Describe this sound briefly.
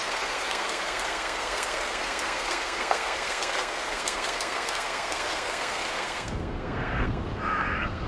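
Steady rain falling, with many small drops pattering.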